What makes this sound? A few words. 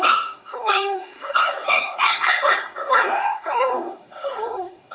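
dog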